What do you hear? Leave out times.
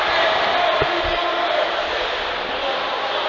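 Ice hockey rink ambience during play: a steady murmur of crowd and arena noise, slowly fading.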